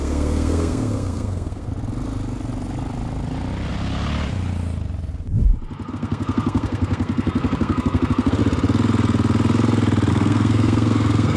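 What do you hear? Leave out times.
Honda Dominator 650's single-cylinder engine running under way, its pitch rising and falling with the throttle.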